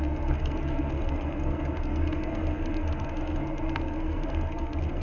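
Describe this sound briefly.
Car driving at road speed, heard from inside the cabin: a steady low drone of engine and tyre noise, with a few sharp clicks scattered through it.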